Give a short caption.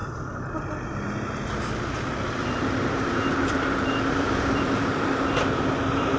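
Diesel dump truck engine running under load as the truck manoeuvres on dirt.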